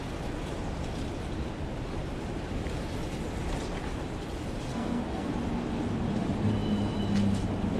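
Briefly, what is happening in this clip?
Wind rushing over the microphone of a moving bicycle, with tyre hiss on wet pavement and the low hum of nearby motor traffic.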